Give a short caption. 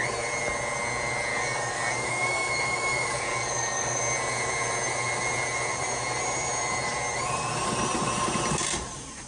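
KitchenAid tilt-head stand mixer running steadily as it mixes brownie batter in its steel bowl.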